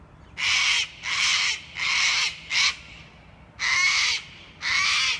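A bird giving six harsh, rasping, caw-like calls, each about half a second long: four in quick succession, then a pause, then two more.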